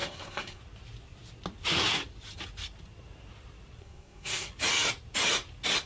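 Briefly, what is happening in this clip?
A paper pattern rustling and rubbing as it is laid on a glued wooden block and smoothed down by hand.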